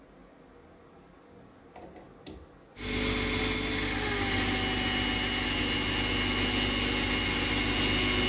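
Dremel 4000 rotary tool with a sanding drum sanding a brass wheel. It starts about three seconds in with a high-pitched whine that drops a little in pitch a second later, and cuts off abruptly after about six seconds.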